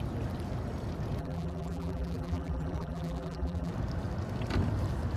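Boat engine running at idle, a steady low rumble, with water splashing against the hull and a single knock near the end.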